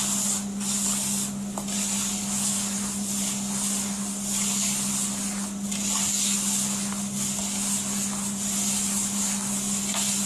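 Moistened semolina being rubbed and pressed by hand across a metal tray, making a gritty, hissing scrape that comes in repeated strokes. This is the rubbing stage of mixing Kabyle semolina flatbread dough. A steady low hum runs underneath.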